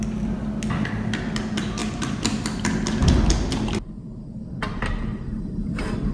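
Wooden chopsticks beating eggs in a ceramic bowl: a quick run of light clicks, about five a second, as they strike the bowl's side. After an abrupt drop in the background about three and a half seconds in, a few single clinks.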